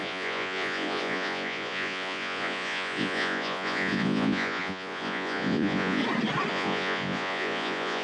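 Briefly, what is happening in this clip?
A nesting colony of large waterbirds: many birds calling at once in a dense, steady din.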